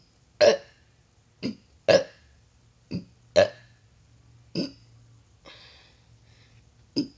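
A girl's forced, fake burps: about nine short burps in a row, spaced irregularly, some under a second apart.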